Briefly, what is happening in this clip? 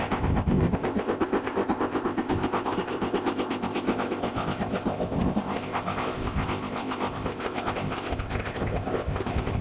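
A BR Standard steam locomotive working a passenger train approaches under steam and runs past.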